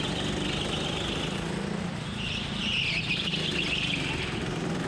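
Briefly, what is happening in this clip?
Onboard sound of an indoor rental go-kart's engine running steadily as the kart takes a tight hairpin.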